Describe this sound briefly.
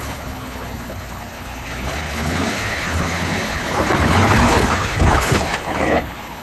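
Jeep Wrangler Rubicon engine running at low revs as it crawls over rocks in four-wheel low.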